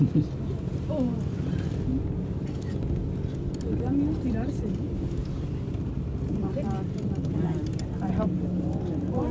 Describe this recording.
The first half of the cable car journey, from Sant Sebastia tower to Jaume I tower. You can hear the voices of other passengers, cameras, and the creaking of the cabin. Unfortunately I ran out of memory on my recorder so wasn't able to record the rest of the journey. Recorded with Zoom H4n